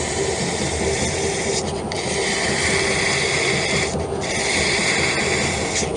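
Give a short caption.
An Atlas 10-inch metal lathe runs with a steady hum while abrasive cloth is held against a spinning carriage bolt, finishing the turned bolt. The sanding makes a scratchy hiss that comes and goes in bouts.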